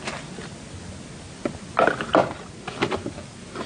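Small clicks and knocks of an iPad mini's charger, cable and packaging being handled, with two sharp clicks close together about two seconds in.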